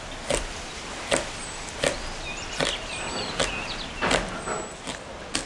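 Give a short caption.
A kitchen knife chops sharply into a wooden cutting board over and over as crucian carp are scored across the body. Later a steady sizzle takes over: potatoes frying in oil in a cast iron skillet over the fire. Small birds chirp faintly throughout.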